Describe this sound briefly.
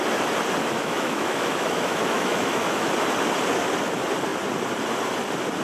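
Steady rush of heavy white water from the Låtefossen twin waterfall, which falls 165 metres.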